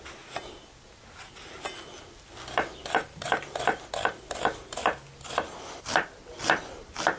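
Chef's knife dicing an onion on a wooden cutting board: quiet slicing at first, then from about two and a half seconds in, steady chops about two a second as the blade knocks against the board.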